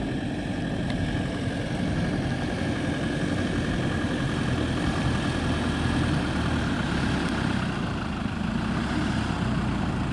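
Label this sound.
car engine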